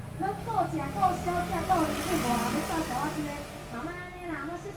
Recreation party, Moderator was speaking erotic words, Zoom H4n